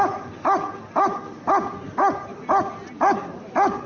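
German Shepherd barking steadily and rhythmically, about two loud barks a second, at a helper who stands still in front of it: the guarding bark of a protection-sport dog holding the helper in place.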